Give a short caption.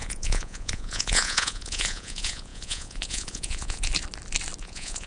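A white Pomeranian crunching and chewing dried vegetable chips. Bouts of crisp crunches come with short quieter pauses between mouthfuls.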